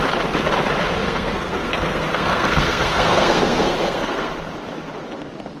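Gliding over groomed snow: a steady rushing scrape mixed with wind on the microphone. It swells a few seconds in, then fades near the end as the glide slows to a stop.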